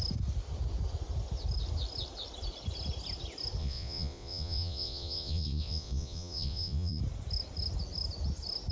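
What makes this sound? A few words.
insect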